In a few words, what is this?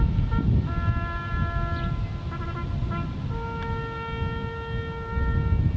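brass band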